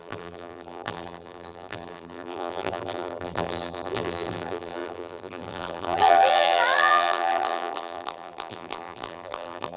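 Basketball dribbled on a hardwood gym floor, sharp bounces echoing in the hall, with players' voices in the background. About five and a half seconds in comes a quick run of high rising squeaks, sneakers on the hardwood, the loudest moment.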